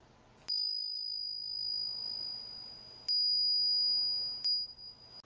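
A small brass bell rung three times, each strike giving a high, clear ring that fades; the last ring is cut off short.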